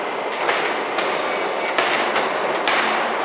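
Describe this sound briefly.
Open-die forging machine repeatedly striking a red-hot nickel-alloy hollow forging.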